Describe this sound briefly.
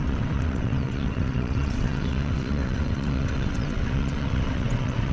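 Electric trolling motor running steadily and pushing a kayak, a continuous low hum and rumble. Faint bird chirps sound over it.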